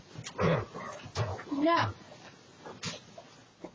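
A person's short spoken remarks, a 'yeah' about two seconds in, with small sounds from a dog right beside the microphone.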